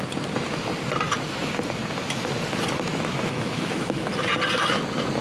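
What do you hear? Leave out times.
Heavy rain falling steadily, with light metallic clinks of a stainless cooking pot and its lid on a camp table.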